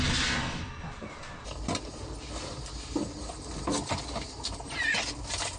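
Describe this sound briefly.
A few knocks and clicks.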